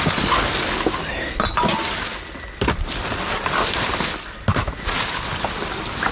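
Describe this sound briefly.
Rummaging through trash in a metal dumpster: plastic garbage bags rustling and crinkling, with irregular clinks and knocks of bottles, cans and other rubbish being shifted about.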